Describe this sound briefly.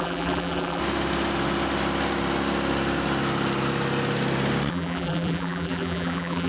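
Continental TMD27 diesel engine running on a test stand, its speed changing several times.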